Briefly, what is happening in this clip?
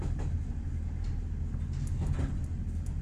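KiHa 40 diesel railcar running along the line: a steady low diesel drone, with scattered clicks from the wheels on the rails.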